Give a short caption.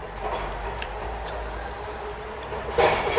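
Utensils clicking and scraping against a metal serving tray as food is picked up: a few sharp taps.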